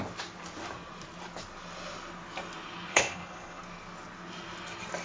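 Small kitchen knife slicing raw chicken breast on a wooden cutting board: faint, soft cuts with small clicks, and one sharp click a little over two and a half seconds in.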